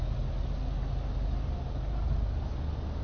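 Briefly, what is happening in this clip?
Heavy road vehicle's engine running close by.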